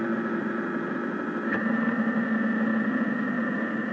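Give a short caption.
Rostock delta 3D printer's stepper motors whining as the print head traces a thin-walled square.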